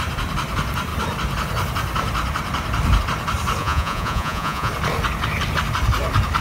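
Dogs panting quickly and rhythmically while two pit bull-type dogs play-wrestle on the grass.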